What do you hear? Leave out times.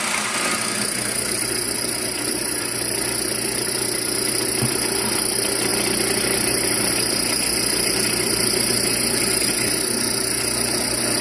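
Electric grain mill running steadily as it grinds dry grain.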